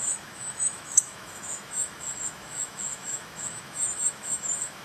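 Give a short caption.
Northern cardinal nestlings begging for food: rapid, very high-pitched thin peeps in quick clusters.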